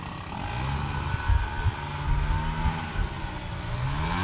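A faint engine running, its pitch wavering and then rising near the end as it speeds up. A couple of light knocks sound about one and a half seconds in.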